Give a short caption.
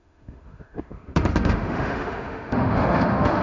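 Loud explosive blasts over the bay.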